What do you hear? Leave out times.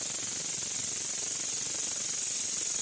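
Katydid (belalang kecek) stridulating: a loud, unbroken rapid-pulsed buzz with a steady high tone above it.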